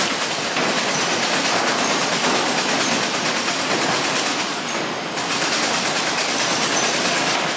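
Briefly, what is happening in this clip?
Wire-bound crate stitching machine running, its stapling heads driving staples over wire into wooden slats in a loud, rapid, continuous clatter that eases off briefly a few times.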